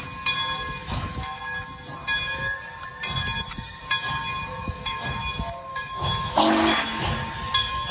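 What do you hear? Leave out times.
Pere Marquette 1225, a 2-8-4 Berkshire steam locomotive, and its train arriving slowly.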